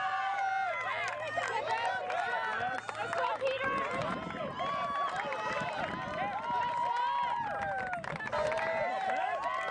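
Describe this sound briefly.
Crowd of spectators shouting encouragement and cheering runners on, many voices at once, with some clapping.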